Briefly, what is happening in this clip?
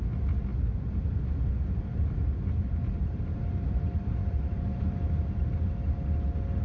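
Boeing 787-9's jet engines heard inside the cabin: a steady low rumble.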